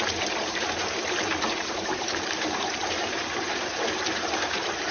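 Spring water running steadily out of the opened water-wheel pump (bomba rodão), carrying a lot of silt from the spring.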